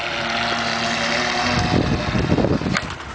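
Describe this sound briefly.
Muffled rubbing and sharp knocks from the camera being handled against clothing, several times.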